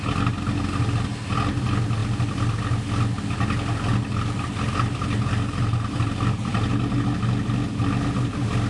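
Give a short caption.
2000 GMC Sonoma's 4.3-litre V6 running at idle through a Spintech Prostreet muffler, dual tailpipes and no catalytic converter. The exhaust note is steady.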